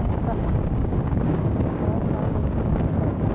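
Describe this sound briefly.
Steady wind rush on the microphone of a Yamaha Sniper 155 motorcycle riding at speed, with its engine and road noise underneath.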